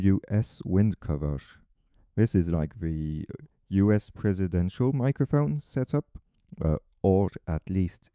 Speech > Solo speech
SM57 (A2WS cover) testing
Testing and some thoughts about the Shure SM57 and windcover as a speech microphone. Recorded with a SM57 and A2WS windcover, using a Tascam FR-AV2. Recorded indoors, in my bedroom which has way more reverb than id like... Date : 2025 05 26 I'm a mid 20s male if that's of any relevance. There's a few 1000hz tone to seperate some recordings. The middle one doesn't have the wind-cover.
talk, Mic-test, talking, hardware-testing, male, A2WS-Windcover